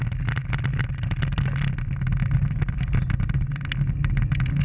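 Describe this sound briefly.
Steady rush of wind and rumble of tyres on a road bike riding over a rough, cracked lane, picked up by a camera mounted on the bike, with frequent small knocks and rattles as the surface jolts it.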